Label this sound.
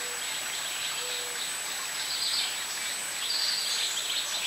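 birds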